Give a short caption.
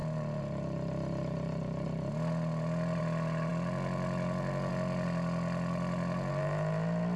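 Exhaust note of a 2005 Ferrari F430 Spider's 4.3-litre V8, stock exhaust with Fabspeed headers, heard right at the tailpipes while driving. The revs rise and fall several times.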